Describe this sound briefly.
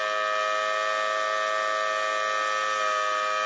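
Homemade scale model of a Federal Signal Thunderbolt 1000T outdoor warning siren.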